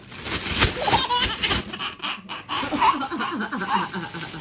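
Baby laughing while a plastic bag is crinkled and rustled in front of them.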